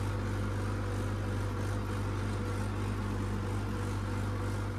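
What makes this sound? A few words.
diesel engine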